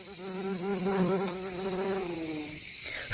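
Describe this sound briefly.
Steady high-pitched insect chorus from the wooded shore.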